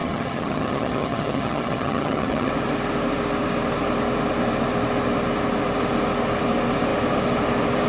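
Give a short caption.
Loaded Hino 500 diesel truck labouring up a hill towards the listener, its engine note growing louder.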